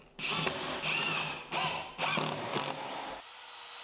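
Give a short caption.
A burst of loud clattering knocks.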